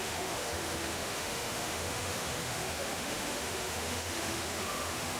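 The HSBC Rain Vortex indoor waterfall: a loud, steady rush of falling water pouring down into its pool.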